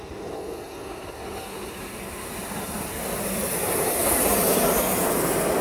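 LMS Jubilee Class 4-6-0 steam locomotive 45596 Bahamas running through a station with its coaches, a growing rumble and hiss that get steadily louder and peak with a strong hiss as the engine passes, about three and a half to four and a half seconds in.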